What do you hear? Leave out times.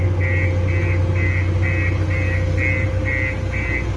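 JCB 3DX backhoe loader's diesel engine running steadily.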